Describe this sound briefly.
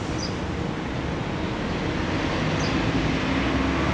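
Steady hum of city traffic.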